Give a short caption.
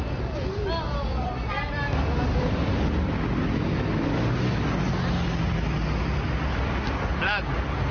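People's voices outdoors.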